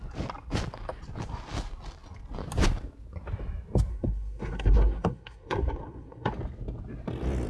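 Handling noises inside a car cabin: a run of clicks, knocks and rustles, with a sharp knock about two and a half seconds in and a dull thump about four and a half seconds in.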